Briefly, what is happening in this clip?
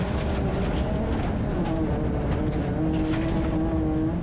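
Race car engine heard from inside the cockpit, its pitch rising and falling again and again as the driver goes on and off the throttle.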